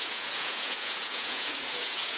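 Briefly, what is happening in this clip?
Heavy rain pouring steadily in a thunderstorm, a dense unbroken hiss.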